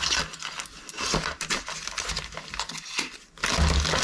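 Plastic courier mailer and the plastic bags inside it crinkling and rustling as hands rummage through them. At first there are scattered crackles; a little over three and a half seconds in, the rustling suddenly becomes louder and continuous.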